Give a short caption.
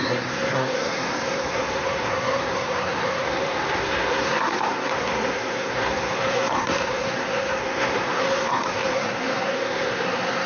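Electrolux HidroVac A10 wet/dry shop vacuum, refitted with a motor not made for it, switched on and spinning up to a steady whine with strong suction.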